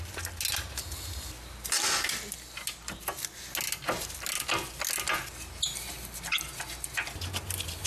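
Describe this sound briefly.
A wrench clicking and steel brake caliper parts clinking as the caliper mounting bolts are undone and the caliper is taken off the knuckle.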